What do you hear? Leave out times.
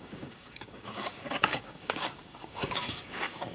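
A cardboard camera box being opened by hand: flaps and lid rubbing and scraping in irregular bursts.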